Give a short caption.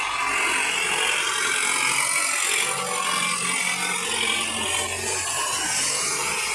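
Tractor's diesel engine running steadily under load while its rear-mounted rotavator churns through flooded mud, puddling the field.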